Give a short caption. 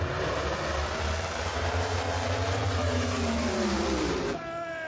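Drag racing cars making a pass at full throttle.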